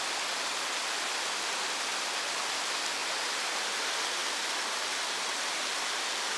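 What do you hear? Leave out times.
Upper Sacramento River, running high after rain, rushing over rocks in a fast whitewater riffle.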